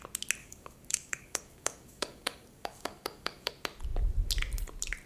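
A run of sharp, close-miked ASMR clicks, two or three a second, made in time with pinching hand gestures that act out plucking eyebrow hairs. A low rumble comes in about four seconds in and lasts about a second.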